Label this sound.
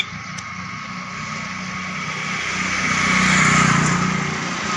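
motorcycle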